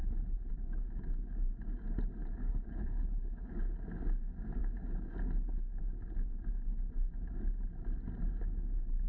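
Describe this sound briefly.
Wind buffeting the microphone over a steady rumble from a camera on a moving ride, with uneven jolts from the ground.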